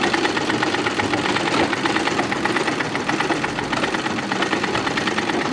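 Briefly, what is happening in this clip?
Treadle sewing machines running steadily, needles and mechanism clattering fast and evenly.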